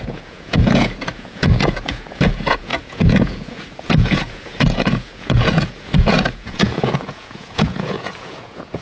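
A hand tool striking over and over in a steady working rhythm, about a dozen heavy blows, each a little under a second apart.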